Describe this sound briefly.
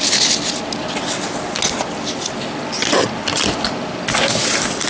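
A Topps basketball card pack being torn open by hand: a few light clicks and taps of handling.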